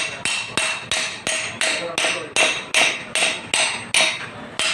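Steady hammer blows on metal, about three a second at an even pace, each with a short metallic ring, while a Yanmar harvester gearbox is being fitted.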